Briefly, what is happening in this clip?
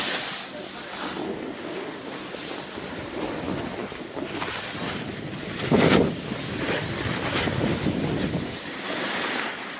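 Wind rushing over the microphone of a camera moving down a ski slope, with edges scraping and swishing over packed snow.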